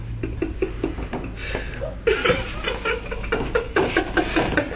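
Stifled, breathy laughter: short bursts of snickering, getting louder about two seconds in.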